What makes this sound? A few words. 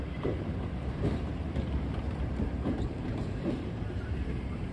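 passenger train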